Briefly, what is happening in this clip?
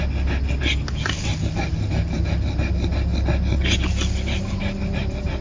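Pit bull panting.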